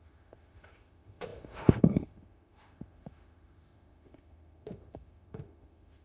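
Light knocks and clicks of kitchenware being handled, with one louder clatter about one and a half seconds in and a few smaller knocks later, over a faint low hum.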